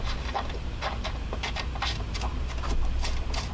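Light, irregular ticks and taps of hands handling an aluminum radiator shroud while finger-threading its Allen-head mounting screws into rubber grommets, over a steady low hum.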